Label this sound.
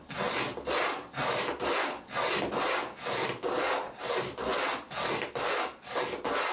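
hand plane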